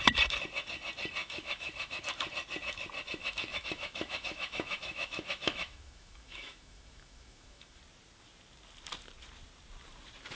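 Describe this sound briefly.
Folding bow saw cutting through a dead standing tree trunk with rapid back-and-forth strokes.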